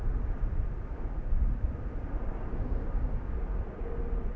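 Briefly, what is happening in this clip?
Japan Airlines Boeing 787 climbing out overhead and banking, its GEnx turbofans giving a steady, low jet roar.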